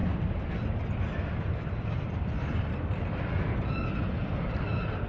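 Double-stack container well cars of a long intermodal freight train rolling past, a steady rumble of wheels on rail, with two brief high squeals near the end.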